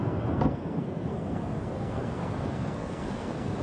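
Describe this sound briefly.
Whitewater rapids rushing and splashing around a kayak running them, swelling in surges as waves break over the bow and camera.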